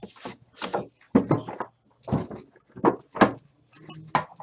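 Trading-card box being handled and opened: a run of short scrapes and knocks as the lid is worked off the box and the box is moved on the table.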